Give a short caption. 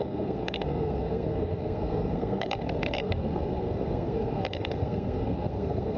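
Steady wind rush and road rumble on a camera mounted to a road bike's handlebars while riding at speed, with scattered faint ticks.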